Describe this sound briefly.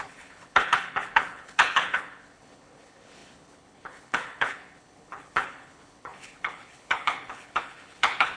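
Chalk writing on a blackboard: quick clusters of sharp taps and short scratchy strokes as equations are written, with a couple of brief pauses between groups of strokes.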